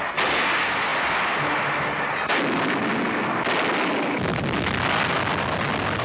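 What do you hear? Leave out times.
Battle sound of tank guns and artillery firing.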